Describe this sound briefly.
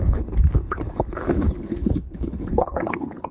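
Creek water gurgling and sloshing around a camera held underwater, with frequent bumps and knocks.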